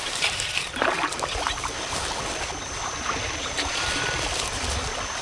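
Water sloshing and splashing around a canoe as the paddle works the river, with a brief high whistle about three and a half seconds in.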